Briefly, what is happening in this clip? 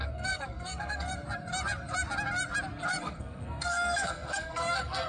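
A flock of geese honking over and over.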